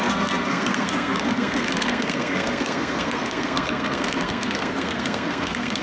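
Lionel O-gauge model passenger cars rolling past on metal track: a steady rumble of wheels with many light, irregular clicks, growing slightly fainter.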